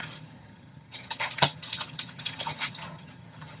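LP record sleeves scraping and knocking against each other as an album is pulled out of a tightly packed record shelf: a string of short scrapes and taps starting about a second in.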